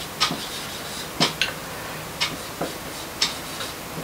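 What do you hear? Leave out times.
Whiteboard marker writing in short, faint scratchy strokes.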